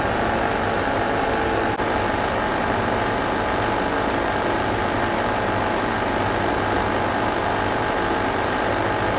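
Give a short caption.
Aquarium air pump and filter running: a steady hum with hiss and a thin high-pitched whine, unchanging throughout.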